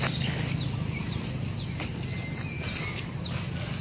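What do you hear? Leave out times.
Insects chirring steadily on one high pitch, with scattered soft rustles and clicks of hands working crumbly garden soil.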